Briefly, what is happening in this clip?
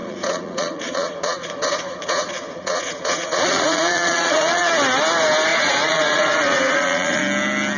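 ATV engines revving over and over, their pitch rising and falling, with many sharp crackles.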